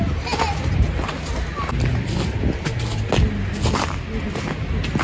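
Footsteps in fresh snow: a few soft, irregular crunches and one sharper knock about three seconds in, over a low wind rumble on the microphone.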